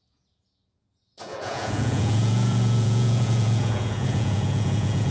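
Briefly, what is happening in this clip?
A few faint clicks.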